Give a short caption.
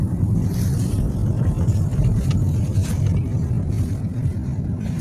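Car engine and road noise inside the cabin while driving: a steady low rumble.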